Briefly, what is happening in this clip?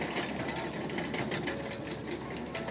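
Caterpillar crawler excavator travelling and swinging, its diesel engine running with the steel tracks clanking and giving short squeaks as they roll over the gravel.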